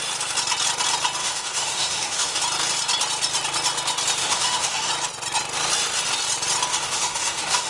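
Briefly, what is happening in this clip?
Homemade stump grinder, an edger's Briggs & Stratton 4.5 hp vertical-shaft engine spinning a 10-inch carbide-tipped saw blade, grinding into a hardwood mulberry stump under load.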